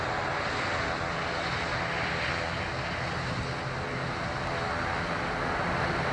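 Airbus A319 airliner's twin jet engines at take-off thrust as it lifts off and climbs out, a steady loud rushing noise with a low rumble underneath.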